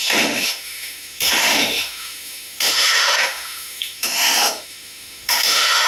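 A perforated metal skimmer scraping and rubbing against an iron kadhai as gulab jamun balls are stirred in hot ghee. There are about five rasping strokes, each about half a second long, spaced a little over a second apart.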